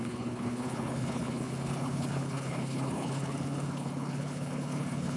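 Ford F-350 pickup's engine held at high, steady revs while it is towed out of deep mud, its rear wheels spinning and flinging mud.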